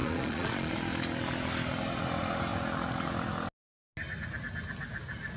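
A motor engine running steadily, which cuts off abruptly about three and a half seconds in. A quieter stretch follows with faint fast ticking and a couple of sharp clicks.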